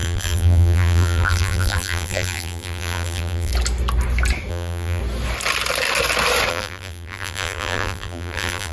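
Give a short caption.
Kitchen handling sounds at a slow cooker: a thin slurry poured in with a splash, broccoli florets dropped in with rustles and soft thuds, and a metal spoon knocking and scraping in the stoneware crock. The knocks and rustles come irregularly.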